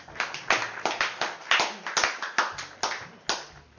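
A few people clapping their hands: a quick, uneven run of sharp claps, louder than the talk around it.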